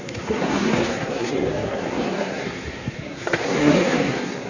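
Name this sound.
waves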